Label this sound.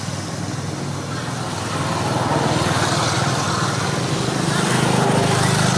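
engine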